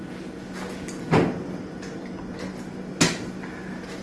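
Two knocks about two seconds apart as small things are set down on a wooden dining table, over a steady low hum.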